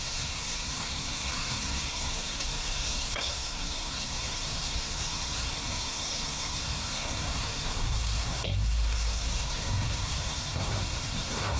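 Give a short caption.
Hot pan of fried dried red chillies and onions sizzling loudly as whisked yogurt is poured in.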